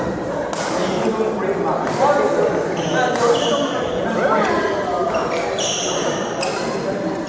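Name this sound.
badminton racket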